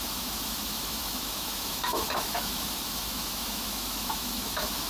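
A metal fork clicking against cookware while potatoes are lifted into a frying pan: a quick cluster of light clicks about two seconds in, then two single clicks near the end.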